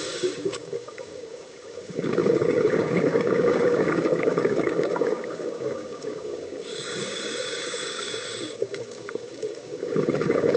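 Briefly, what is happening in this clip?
Scuba diver breathing through a regulator underwater: a high hiss on each inhale.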